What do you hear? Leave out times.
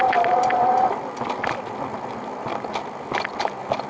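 Electric bicycle's 250 W hub motor whining under power.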